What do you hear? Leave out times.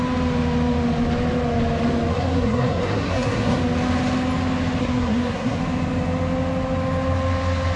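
ASV RT-120 compact track loader with a Fecon forestry mulching head, its engine and mulcher running steadily at high speed while it tracks over the cleared ground. The pitch sags slightly and recovers now and then under load, with a few brief clatters.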